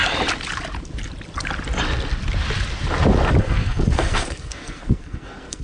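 Water splashing and sloshing as a cast net is hauled dripping out of the water into a small boat, with strong wind buffeting the microphone in irregular gusts, heaviest partway through.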